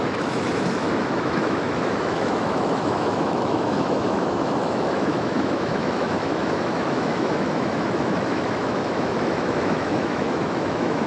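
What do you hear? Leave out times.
Steady rush of a river running over rocks and riffles.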